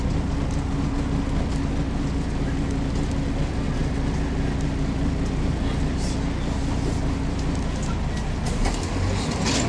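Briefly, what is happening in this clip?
Mercedes-Benz O405 city bus's six-cylinder diesel engine running steadily.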